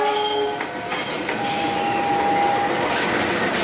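KAI CC206 diesel-electric locomotive blowing a short multi-tone horn chord for under a second. It is followed by the running noise of the passing train, with a steady high tone for about a second in the middle.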